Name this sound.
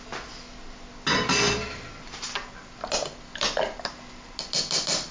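pouring water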